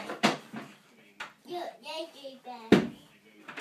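A young child's voice in the background, with a few sharp clicks and knocks, the loudest about three seconds in.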